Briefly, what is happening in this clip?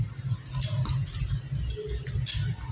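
Dried-mango gravy boiling in a kadai on high flame: scattered sharp pops and crackles over a low steady hum.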